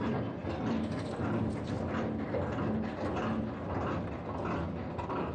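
Rumble and constant rattling inside a moving vehicle, with quick clicks and knocks all through.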